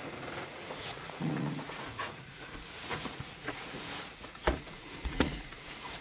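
Steady high-pitched chorus of crickets in a summer evening field, with a brief pulsed chirp just under half a second in. Two light knocks come about four and a half seconds in.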